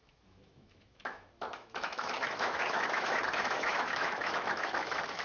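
A small group of people applauding: a few single claps about a second in, then steady applause from about one and a half seconds in that starts to die away at the end.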